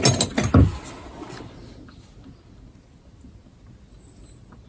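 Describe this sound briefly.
Someone puffing on a freshly lit tobacco pipe.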